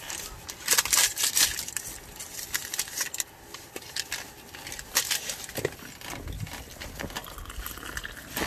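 Coffee-bag sachet crinkling and being torn open, loudest about a second in, with scattered handling clicks; near the end hot water is poured into a plastic mug.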